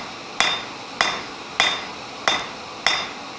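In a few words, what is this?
hammer on anvil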